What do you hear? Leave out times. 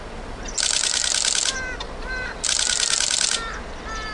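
Camera shutter firing in fast continuous bursts.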